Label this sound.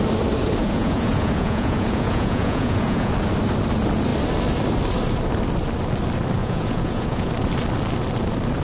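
drone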